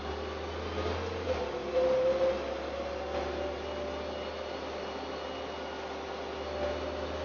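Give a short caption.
Heuliez GX317 LPG city bus heard from inside the passenger cabin. It slows and stands with its engine idling.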